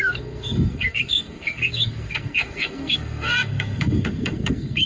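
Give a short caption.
Javan myna singing in bouts: rapid trains of clicking notes mixed with short whistled chirps that slide up and down.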